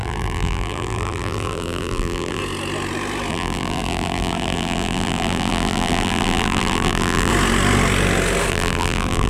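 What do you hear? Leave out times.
Massey Ferguson 8055 tractor's diesel engine running steadily under load as it pulls a 10x10 disc harrow through the soil, growing louder as it draws near.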